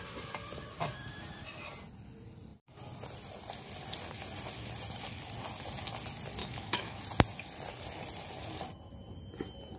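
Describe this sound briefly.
Fuchka puris frying in hot oil in a karahi: a low sizzle with a few light clicks, over a steady high-pitched tone.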